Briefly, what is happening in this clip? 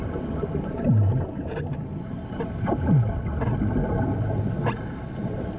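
Muffled underwater noise through a camera housing: steady low rumble and gurgling with a faint steady hum, a few short sliding sounds and scattered light clicks.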